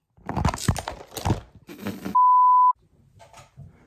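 Rustling and knocking of the phone being handled with the lens covered, then a loud, steady, single-pitched beep for about half a second, a bleep tone cut in at a video edit. Faint clicks follow.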